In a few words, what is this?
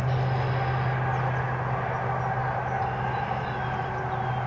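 engine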